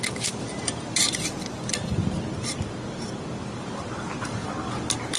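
Light metallic clicks and taps as a Weber kettle grill's hollow metal leg and the small part being pushed through its hole are handled, scattered over the first few seconds, with two sharp clicks near the end.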